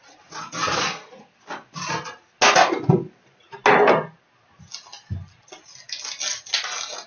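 Metal trading-card tin being handled and emptied of its card packs, with clanks and scrapes and a sharp knock about three and a half seconds in. Near the end comes the crinkle of a foil pack wrapper being torn open.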